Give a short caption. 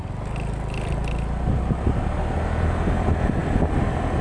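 Wind rushing over the microphone of a camera on a moving motorcycle, mixed with the bike's running and road noise.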